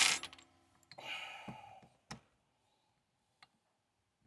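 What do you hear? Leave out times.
Metal chainsaw engine parts and tools clinking and scraping on a workbench during disassembly.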